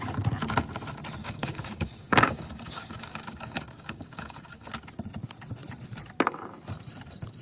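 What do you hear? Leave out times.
A hand ratchet with a 10 mm socket clicking as it backs out the bolts holding the plastic undercover over the oil filter. Scattered clicks and knocks follow as the bolts and cover are handled.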